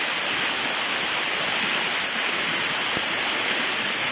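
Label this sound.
waterfall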